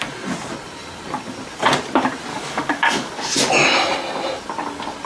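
Light knocks and clunks of the 47RH transmission's cast overdrive housing being picked up and handled, with a cluster of knocks about one and a half to two and a half seconds in, then a brief metallic scrape as it is lifted onto the main case.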